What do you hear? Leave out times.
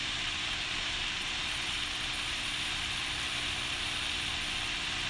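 Motorcycle engine running at a steady cruising speed under heavy wind rush on the microphone.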